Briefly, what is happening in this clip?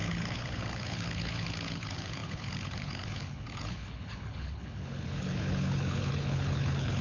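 Antique farm tractor engines pulling a weight-transfer sled under heavy load, the engine note holding steady.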